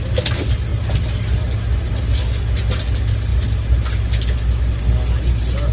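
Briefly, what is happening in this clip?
Boat engine running at a steady low drone, with indistinct voices of people on deck over it.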